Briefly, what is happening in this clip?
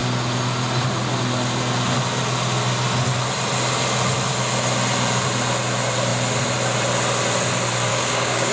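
Diesel engine of a John Deere farm tractor running hard at a steady pitch as it pulls a weight sled in a tractor pull.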